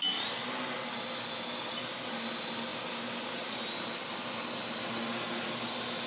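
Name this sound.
quadcopter drone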